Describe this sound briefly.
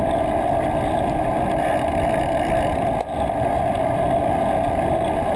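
Wind and road rumble on the microphone of a bicycle-mounted camera while riding: a steady rush with a constant droning note.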